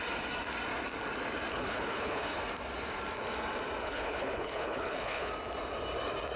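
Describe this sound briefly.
Boeing 757-200F freighter's jet engines on landing, a steady rush of engine noise with a whine that glides slightly lower as it passes.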